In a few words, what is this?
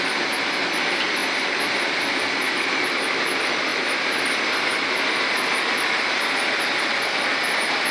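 printing machine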